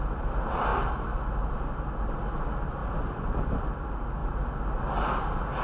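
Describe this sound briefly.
Car road noise heard from inside the cabin at about 28 mph: a steady low rumble of engine and tyres, with oncoming cars whooshing past several times.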